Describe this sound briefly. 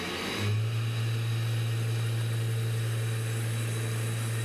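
Spindle of a Haas SL-30T CNC lathe (40 hp) running with no cut being taken.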